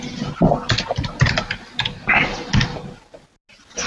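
Computer keyboard typing: a series of irregular, faint keystrokes.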